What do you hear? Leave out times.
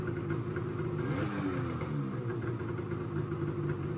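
2021 Polaris Indy VR1 850 snowmobile's two-stroke twin engine, with a freshly installed GGB trail can exhaust, running at idle.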